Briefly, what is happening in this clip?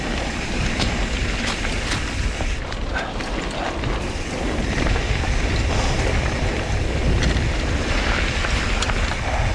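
Wind buffeting the action camera's microphone and mountain-bike tyres rolling over dirt singletrack at speed, a steady rushing noise with scattered light clicks and rattles from the bike.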